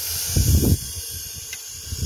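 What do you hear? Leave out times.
Wind buffeting the microphone.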